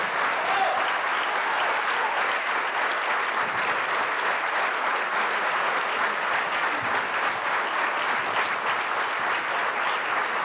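Theatre audience applauding steadily: a dense, even patter of many hands clapping.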